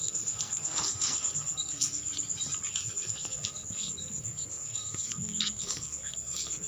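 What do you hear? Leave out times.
Kitten licking its fur while grooming: faint, quick rhythmic licking with small clicks. A steady high-pitched whine runs underneath.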